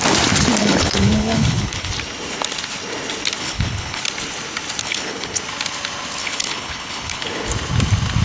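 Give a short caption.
Mostly quiet outdoor sound with faint, distant voices and small scattered crunches and clicks, like snowshoes treading on snow.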